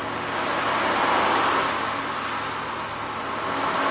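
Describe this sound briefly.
Ocean drum rocked back and forth.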